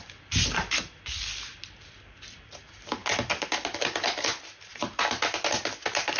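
A deck of oracle cards shuffled by hand: a rapid run of light card flicks and clicks that thins out for a couple of seconds about a second in, then picks up again.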